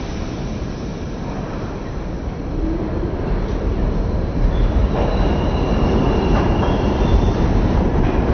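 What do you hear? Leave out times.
Subway train pulling into an underground station.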